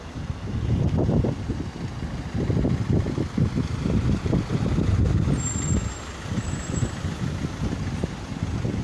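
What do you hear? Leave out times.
Street traffic: motor vehicles running and passing close by, a low rumble that swells and fades.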